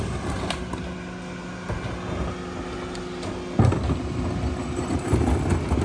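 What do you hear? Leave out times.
Mack diesel rear loader garbage truck running.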